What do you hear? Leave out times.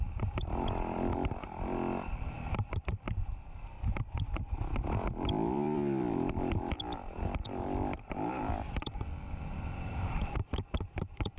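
Motocross bike engine revving up and down over and over as the bike is ridden around the track, with frequent sharp knocks and clatter.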